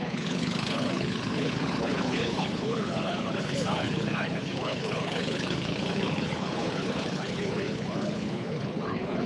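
Racing kart engines running, mixed with indistinct overlapping voices.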